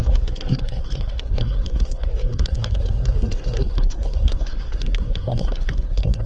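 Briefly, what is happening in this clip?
Underwater sound picked up by a submerged camera: a low rumble of moving water with a dense crackle of sharp clicks and a steady hum.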